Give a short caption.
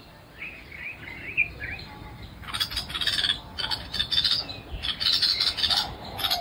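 Small birds chirping.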